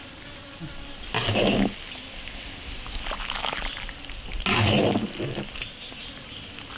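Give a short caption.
A metal ladle scooping soupy tomato fish stew out of an iron wok and pouring it into a clay pot, with scrapes and splashes of liquid.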